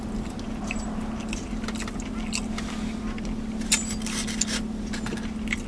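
Close-up mouth sounds of a person chewing and eating braised oxtail: scattered wet smacks and small clicks, the sharpest about three and a half seconds in, over a steady low hum.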